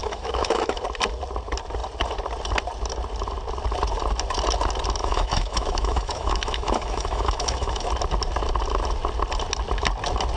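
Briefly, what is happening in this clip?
Bicycle riding fast over a grassy path: wind rushing over the camera microphone and tyres rumbling.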